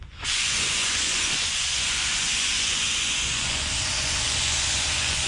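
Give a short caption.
Gravity-feed paint spray gun hissing in long passes as primer is sprayed, with the trigger let go for short pauses several times.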